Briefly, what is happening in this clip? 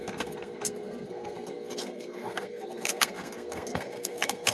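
Stiff paperboard puzzle pieces being handled and slotted together by hand: scattered, irregular clicks and crackles.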